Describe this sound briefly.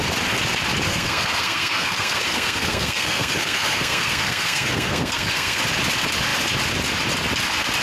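Hailstorm: hail and heavy rain pelting the ground and plants, a loud, steady, dense patter of countless small impacts.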